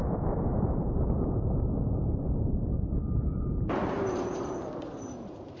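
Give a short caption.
Slowed-down sound of a 500 Nitro Express double rifle shot in slow-motion playback.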